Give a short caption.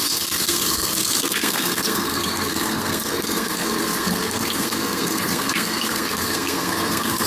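Water running steadily from a glass waterfall faucet, a wide sheet of water pouring into a bathroom sink.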